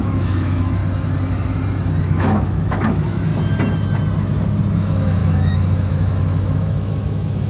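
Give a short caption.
Hitachi UH083 long-arm excavator's diesel engine running steadily under working load, with scattered short knocks as the bucket and arm work.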